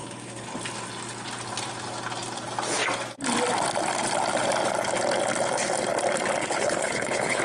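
Refrigerator door water dispenser pouring a stream of water into a paper cup, with a low steady hum. The sound breaks off for a moment near halfway and comes back louder.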